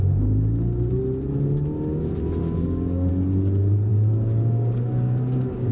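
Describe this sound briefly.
1997 Honda Civic's four-cylinder engine, heard from inside the cabin while driving. It picks up speed.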